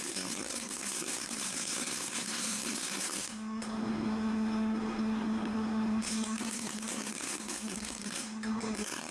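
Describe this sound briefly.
Electric arc welding on steel mesh and bodywork.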